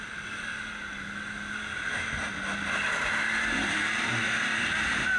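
4x4's engine working hard up a steep dirt climb, getting steadily louder as it comes closer. A brief sharp sound near the end is the loudest moment.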